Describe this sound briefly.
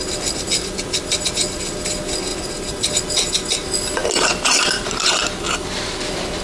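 Glass spice shakers being shaken over toast: everything-bagel seasoning and red pepper flakes rattling and ticking out through the shaker tops in quick runs of small clicks.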